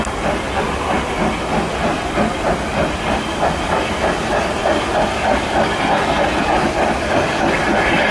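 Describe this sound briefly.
Small steam locomotive working towards the listener, its exhaust chuffing in a steady, even rhythm and growing louder as it nears, with steam hissing.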